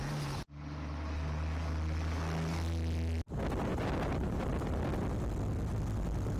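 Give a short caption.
Loud engine and road noise heard from inside a moving vehicle's cabin on a dirt road, broken by a few abrupt cuts.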